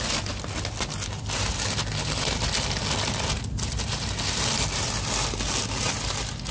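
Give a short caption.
Clear plastic bag crinkling and crackling continuously as a bichon frisé tears at the wrapping around an artificial pine wreath, with many sharp crackles.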